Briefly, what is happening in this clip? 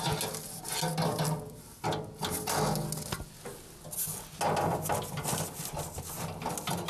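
Metal clinking and scraping as a long screwdriver works inside a cooker's grill compartment and the old grill element is pulled out past the bracket.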